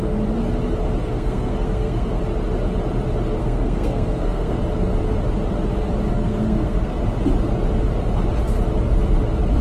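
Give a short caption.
Cabin sound of a VDL Citea electric bus: a steady low rumble of the ride with no engine note.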